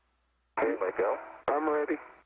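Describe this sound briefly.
Voices over a spacewalk radio loop: thin, narrow-band radio speech in several separate transmissions, each cutting in and out abruptly with silence between them.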